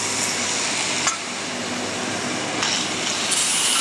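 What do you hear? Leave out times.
Steady mechanical noise of machinery running.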